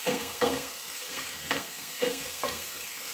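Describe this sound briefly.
Wooden spoon stirring chopped onion and red bell pepper in a stainless steel pot, knocking and scraping irregularly against the pot, over a steady sizzle of the vegetables frying in oil.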